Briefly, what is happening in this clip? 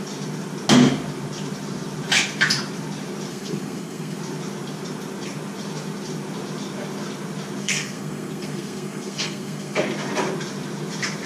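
Kitchenware clattering: scattered sharp knocks and clinks of pots and dishes.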